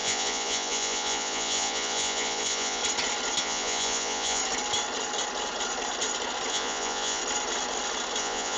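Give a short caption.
Small tractor's engine running steadily and loud as its front loader scoops and lifts manure.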